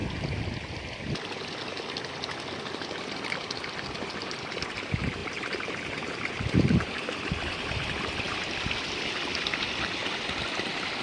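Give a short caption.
Wind in an open paddy field.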